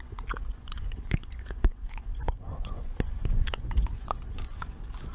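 A cat gnawing on a black electrical cable, its teeth making irregular sharp crunching clicks, a few a second, over a low rumble.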